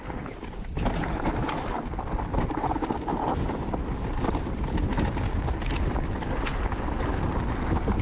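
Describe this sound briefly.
An electric enduro mountain bike riding fast down a dirt and gravel trail: wind noise on the microphone, tyres on loose ground, and the bike rattling, with many sharp clicks and knocks.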